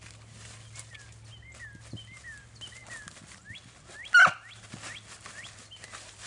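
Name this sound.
dog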